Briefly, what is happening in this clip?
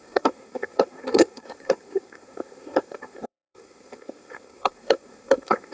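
Computer mouse buttons clicking: sharp single clicks and quick double clicks at an irregular pace.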